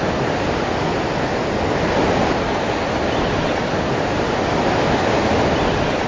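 Surf washing up the beach: a steady rush of breaking waves and foaming wash over the sand, swelling slightly a couple of times.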